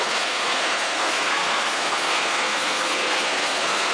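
Vertical packaging machine running, a loud steady mechanical noise with no clear rhythm or pitch.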